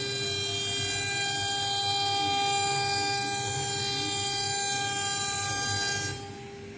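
3 kW water-cooled spindle of a CNC router engraving a fibreboard panel: a loud, steady, high-pitched whine over a rough rumble. A little past five and a half seconds in, the sound drops and grows quieter, leaving the spindle's steady whine.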